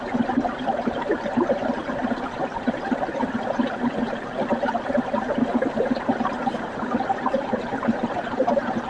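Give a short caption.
A small, shallow stream running over rocks: a steady flow of water with many quick little splashes.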